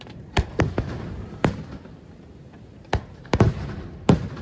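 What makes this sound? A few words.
fireworks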